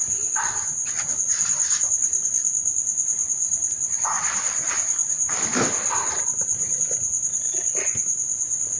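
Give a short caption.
Steady high-pitched insect trill, like a cricket, with a rapid pulsing. A few brief, fainter sounds break in.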